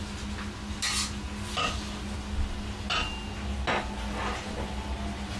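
African grey parrot making four sharp clicks and pops, about a second apart, one of them a short hissing burst.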